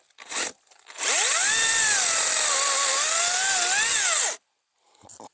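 Makita 18V cordless chainsaw: a short burst at the start, then the electric motor spins up with a rising whine and cuts into a small limb. Its pitch sags under the load in the middle and rises again before it stops suddenly about four and a half seconds in. The saw has to be spun up before it touches the wood, because it lacks the power to start a cut from a standstill.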